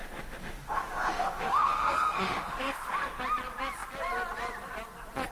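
A voice in quick, high, rising-and-falling glides from about half a second in, a repentista's embolada vocal from a recording.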